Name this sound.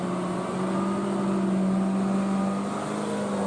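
truck engine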